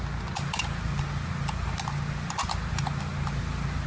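Small sharp clicks and taps of a Saiga-12 shotgun feeder's spring and parts being handled as the spring is fitted back in. A pair of clicks comes just after the start and another a little past the middle, with a few single ones between, over a steady low hum.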